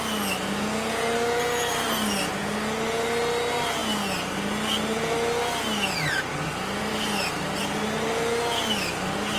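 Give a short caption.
Dremel rotary tool on a flexible shaft texturing wood.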